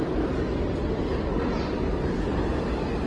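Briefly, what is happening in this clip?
R46 New York City subway train rolling past along the station platform: a steady rumble of steel wheels on rail and running gear as car after car goes by.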